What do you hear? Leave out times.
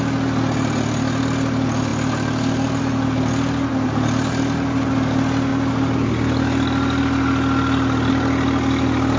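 Swaraj 855 tractor's 55 hp diesel engine running steadily under load, driving a rotavator through its PTO shaft, at an even, unchanging pitch.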